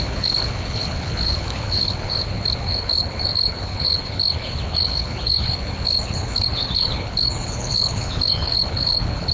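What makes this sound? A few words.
cricket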